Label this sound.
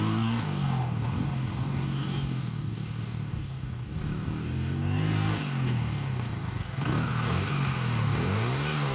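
dirt bike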